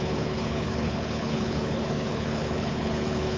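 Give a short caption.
Truck-mounted 52 m concrete pump running steadily while its boom unfolds: a constant engine and hydraulic hum with several steady tones.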